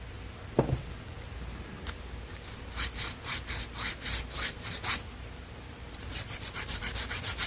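A round jeweler's needle file scraping lightly across the steel claw of an AK trigger, in two runs of quick strokes: about five a second, then a faster run of about seven a second near the end. It is taking down a raised molding mark on the disconnector engagement surface so the trigger will reset. A soft knock about half a second in.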